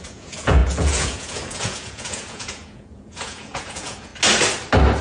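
Knocks and thumps of a cat scrambling down out of a kitchen wall cabinet onto the metal top of a toaster oven: one knock about half a second in, then a cluster of three louder thumps near the end.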